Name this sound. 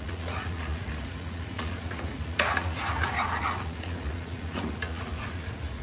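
frying food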